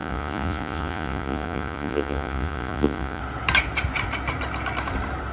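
Steady low background hum, with scattered light clicks and taps, a single sharper tap about two and a half seconds in and a quick run of clicks about three and a half seconds in.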